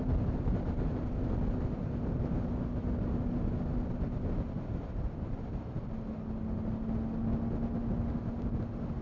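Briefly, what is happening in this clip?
Motorcycle riding at a steady cruising speed.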